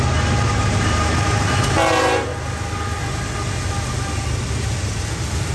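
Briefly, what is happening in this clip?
A diesel-hauled train approaching and passing.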